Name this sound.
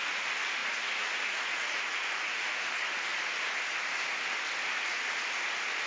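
applause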